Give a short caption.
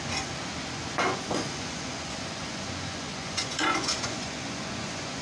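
Steel parts clanking against a cut mild-steel plate as a wheel hub and a length of steel pipe are handled and set down on it. There are a few sharp metallic knocks.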